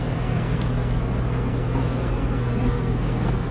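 Honeybees buzzing over an open hive as its frames are lifted out, a steady hum.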